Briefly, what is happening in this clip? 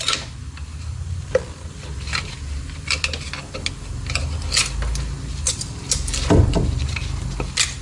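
Hand tools working at a greasy CV axle boot: scattered small metal clinks and scrapes.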